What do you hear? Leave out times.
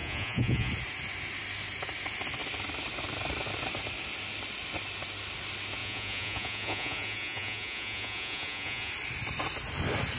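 Gas cutting torch hissing steadily as its flame cuts through a steel rail.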